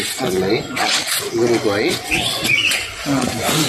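Indistinct men's voices talking.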